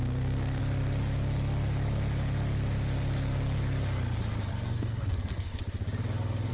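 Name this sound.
vehicle engine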